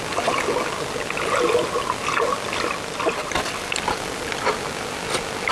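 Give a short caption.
Water gurgling and bubbling around a camera held just under the sea's surface, with several sharp clicks and taps scattered through it.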